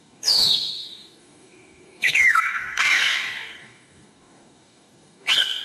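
Macaw giving four loud, short squawks. Most slide sharply down in pitch, and the third, following straight on from the second, is rougher and noisier.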